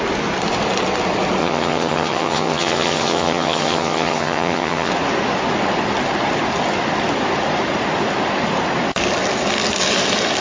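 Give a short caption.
Steady rush of a shallow rocky stream. In stretches a brighter, higher hiss joins it: snake pieces sizzling on a hot pan over a wood fire.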